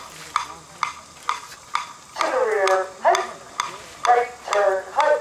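A marching drill: a steady beat of sharp clicks, a little more than two a second, keeps the marching tempo, with voices shouting out calls over it twice.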